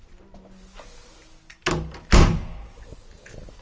Sound effects > Objects / House appliances
Opening and closing door
The sound of me opening and closing the door to my house, including the lock mechanism. You can hear the reverb of the hall and how it fades as I walk inside. Recorded with the integrated microphones on a Zoom H5, stereo settings.
door, h5, lock